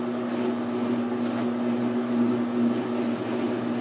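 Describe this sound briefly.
Precision Matthews 12x36 metal lathe running at 135 RPM on power feed while a high-speed-steel parting blade cuts into a steel bar. The sound is a steady machine hum with a constant tone.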